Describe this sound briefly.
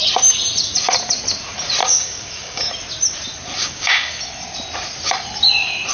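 Kitchen knife chopping firm vegetables (carrot, potato) on a wooden cutting board: sharp taps in irregular runs.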